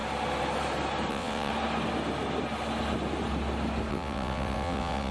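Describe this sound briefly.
The Caterpillar C7 diesel engine of a Sandvik DX780R crawler drill rig runs steadily while the hydraulic drill boom is moved.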